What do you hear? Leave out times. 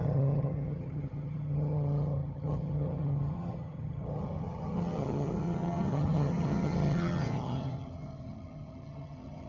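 2018 Ford Mustang GT's 5.0 Coyote V8, a manual with resonators and catalytic converters deleted, accelerating hard, heard from inside a following car.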